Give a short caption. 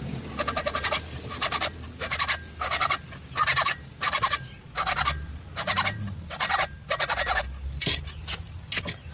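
Hand hacksaw sawing back and forth through a rod, a long run of rasping strokes with short gaps between them.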